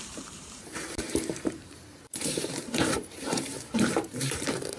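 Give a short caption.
Slime stretched and squished by hand, with soft sticky clicks.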